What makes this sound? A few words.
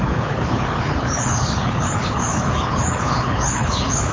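bird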